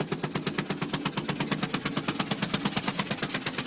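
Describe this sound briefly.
3 hp Atlantic single-cylinder make-and-break marine engine running at a steady speed, firing in a rapid, even beat.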